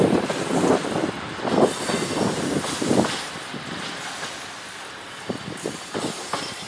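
Container freight train's loaded flat wagons rolling past, their wheels clattering with irregular knocks over the rail joints. The sound grows fainter in the second half as the last wagons go by.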